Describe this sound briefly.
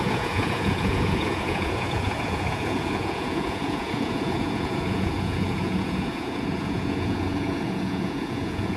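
Kubota tracked rice combine harvester running as it cuts and threshes rice.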